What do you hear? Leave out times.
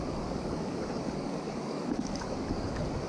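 River water running steadily past, with scattered small clicks and taps.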